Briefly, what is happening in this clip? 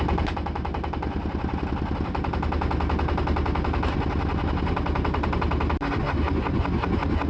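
Road roller's engine running up close with a fast, even chugging beat, with a few faint clicks here and there.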